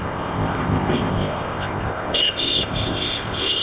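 Street traffic noise, a steady rumble, with a high-pitched tone sounding from a little past halfway until just before the end.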